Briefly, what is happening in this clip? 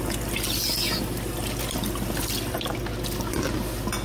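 Salon shampoo-bowl sprayer running water through wet hair and into the bowl while hands work the hair, rinsing relaxer out, over a low steady hum. Scattered small clicks and splashes.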